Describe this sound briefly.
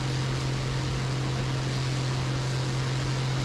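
Steady, even hum of a camera drone's propellers hovering and flying, holding one low pitch throughout with no change in speed.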